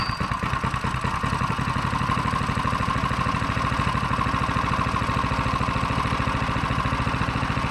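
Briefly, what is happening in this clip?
Coleman CC100X mini bike's 99cc single-cylinder four-stroke engine running at a steady idle, freshly started.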